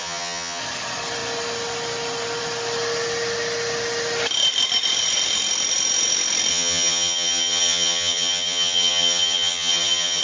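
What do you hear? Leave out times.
Electric drill with a 5-inch core bit cutting a hole through the basement's concrete floor.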